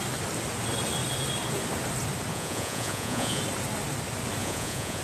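Steady hiss of rain and shallow floodwater on a flooded town street, with traffic noise mixed in.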